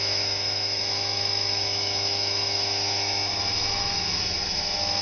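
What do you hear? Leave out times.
CNC vertical mill's spindle running at high speed with a small end mill cutting a metal engine cover under flood coolant: a steady high whine over a low hum.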